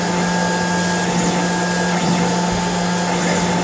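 Lulzbot TAZ 5 3D printer running mid-print: a steady low hum with a fainter, higher steady whine.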